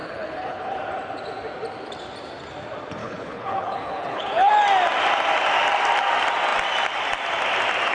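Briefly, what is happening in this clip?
Basketball game sound on a hardwood court: arena crowd chatter, the ball dribbling, and a few short sneaker squeaks.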